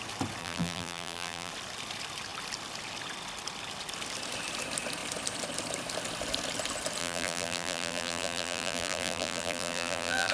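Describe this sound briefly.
Steady splashing and trickling of water stirred up by motorized swimming duck decoys, with a few sharp clicks.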